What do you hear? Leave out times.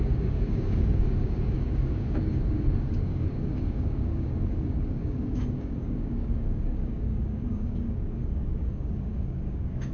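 Low, steady rumble in an Airbus A330-200 cabin.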